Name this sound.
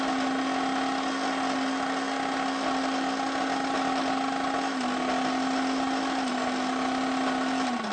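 mixer grinder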